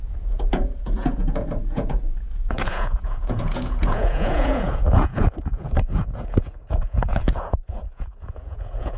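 Handling noise in an aluminium fishing boat: a low rumble with scraping and a run of sharp knocks and clicks, which come thickest from about five and a half seconds in.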